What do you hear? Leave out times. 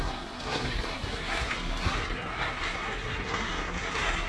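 Sea waves washing, with wind buffeting the microphone.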